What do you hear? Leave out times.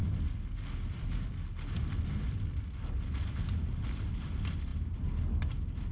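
Hurricane-force storm wind and driving rain against a window, with loud wind rumble on the microphone and occasional sharper gusts or spatters.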